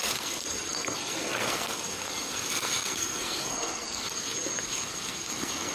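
Rainforest ambience: a steady high-pitched insect drone with short chirps repeating over it, and a sharp click right at the start.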